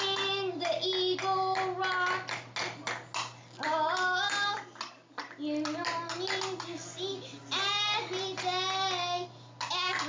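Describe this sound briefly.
A young girl singing in drawn-out held notes, with frequent light clicks of plastic toy pieces being handled on a wooden table and a steady low hum underneath.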